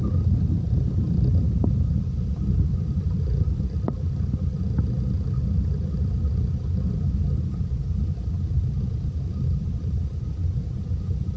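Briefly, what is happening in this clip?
Steady low rumble of a car driving on a paved road, heard from inside the cabin: engine and tyre noise, with no change in speed.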